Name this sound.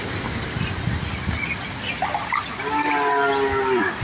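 cow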